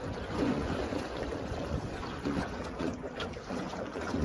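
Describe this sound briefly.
Wind buffeting the microphone in uneven gusts, over water lapping and trickling.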